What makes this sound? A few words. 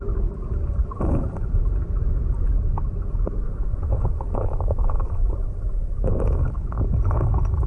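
river water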